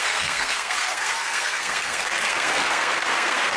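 Theatre audience applauding at the end of a performance, the clapping swelling louder about two and a half seconds in.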